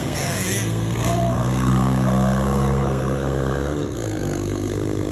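Small pit bike engines running and revving in a race, their pitch rising and falling, with a brief dip in pitch about four seconds in.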